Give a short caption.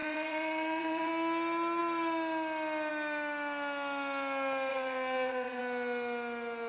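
Sentry 10V outdoor warning siren sounding a wail.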